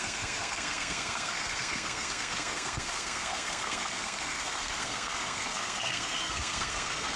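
Steady rush of running water flowing through a sturgeon pond, with a couple of brief low bumps.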